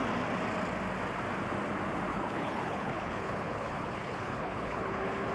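Steady road and engine noise heard from inside a moving car: tyre rumble with a faint engine hum.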